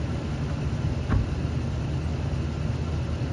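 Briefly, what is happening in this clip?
Ford F-250 pickup driving slowly over the camera on gravel, its engine and exhaust a steady low rumble.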